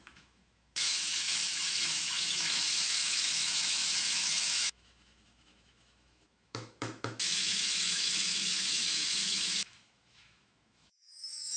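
Water running from a tap into a sink in two spells of a few seconds each, each starting and stopping abruptly, with a few knocks just before the second.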